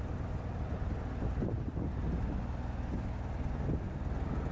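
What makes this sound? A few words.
car engine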